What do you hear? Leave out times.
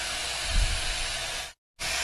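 Steady airflow hiss from a hot-air rework station blowing on a MacBook logic board.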